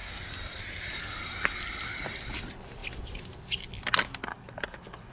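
Garden hose spray nozzle spraying water onto a hard round surface, a steady hiss that stops about two and a half seconds in. Then a few sharp clicks and rustles of handling.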